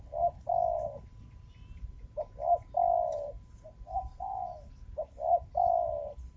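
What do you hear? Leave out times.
Spotted dove (tekukur) cooing.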